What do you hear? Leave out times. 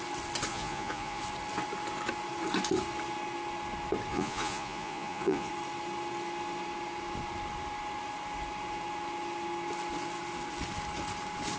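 Pancake batter and butter sizzling in a stainless steel frying pan on an induction cooktop.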